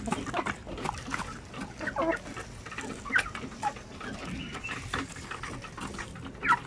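A flock of shamo game chickens clucking while they feed, with many short taps of beaks pecking grain from a wooden trough. Two louder calls come about six and a half seconds in.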